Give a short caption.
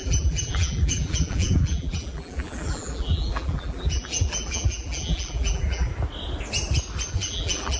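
A songbird calling in three runs of quick, evenly repeated high notes, over a loud, uneven low rumble on the microphone.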